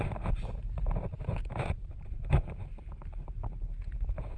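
Rustling and scraping of a person crawling over plastic ground sheeting and loose fibreglass insulation, in irregular scuffs, the loudest just after the start and near the end.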